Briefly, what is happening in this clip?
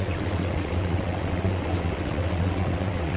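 Steady low outdoor rumble with no distinct source, with a few faint, brief high chirps scattered through it.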